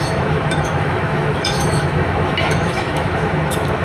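Fork and spoon clinking and scraping against a ceramic plate, several light clinks about a second apart, over a steady low hum.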